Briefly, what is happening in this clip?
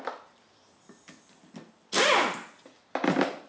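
Metal clicks and knocks from handling a Subaru cylinder head's rocker arm assembly.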